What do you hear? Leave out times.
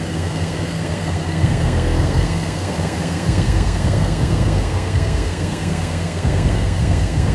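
Self-serve car wash pressure wand spraying water onto a car: a steady hiss of spray over a loud low drone from the wash equipment.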